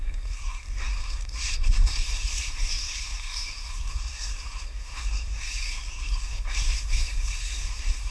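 Wind buffeting an action camera's microphone on a kayak at sea, with water noise around the hull, and one loud knock about one and a half seconds in.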